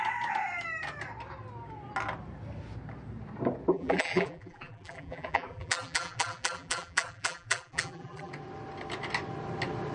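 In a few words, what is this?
rooster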